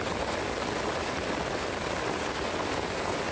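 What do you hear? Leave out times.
Heavy rain falling steadily on leaves, an even hiss that does not let up.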